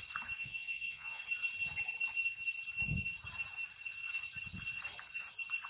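Steady, high-pitched insect drone, one unbroken whine with a faint crackle beneath it, and a few soft low thumps, the clearest about two and a half seconds in.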